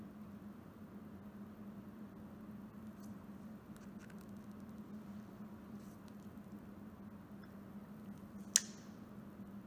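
Steady low room hum with faint handling ticks; near the end a single sharp click as a rubber stopper is pressed into the neck of a glass Erlenmeyer flask.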